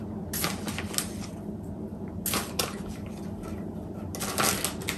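Hands handling pizza toppings and their containers: irregular short rustles and light clicks in a few clusters, over a low steady hum.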